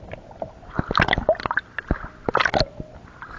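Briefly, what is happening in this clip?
Water sloshing and gurgling against a camera held at the sea's surface.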